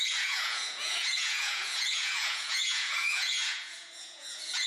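Parrots squawking: loud, harsh calls about once a second, with a short lull near the end.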